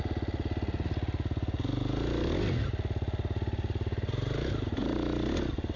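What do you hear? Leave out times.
Husqvarna dirt bike engine running throughout as it is ridden over rough single track, the revs rising and falling with the throttle. Occasional sharp knocks and clatter from the bike hitting rocks and roots.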